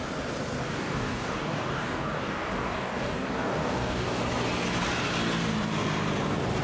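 Airbus A320-family airliner's jet engines running during the landing rollout, a steady broad noise with a low hum underneath that grows louder a little past midway.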